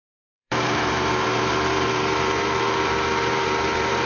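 Towing motorboat's engine running steadily at speed, under a constant rush of wind and water. It starts abruptly less than a second in.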